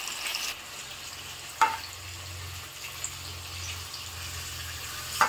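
Paneer cubes sizzling steadily in shallow hot oil in a kadai while being lifted out with a silicone spatula. Two sharp clicks come a few seconds apart.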